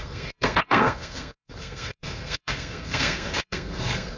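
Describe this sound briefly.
Hands rolling gnocchi dough into a rope on a floured wooden board.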